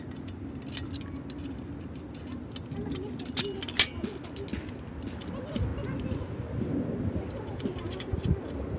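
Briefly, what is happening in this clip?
Metal tubes and brackets of a portable camp grill being fitted together by hand: sharp metallic clinks and clicks in scattered clusters.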